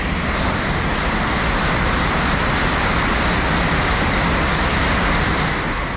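Tokaido Shinkansen bullet train passing through a station at high speed without stopping: a loud rush of air and wheels on rail that swells as it arrives, holds steady while the cars go by, and eases off near the end.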